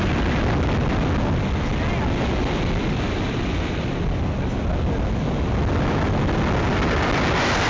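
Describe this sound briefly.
Heavy wind rushing over the camera microphone on a tandem paraglider in flight.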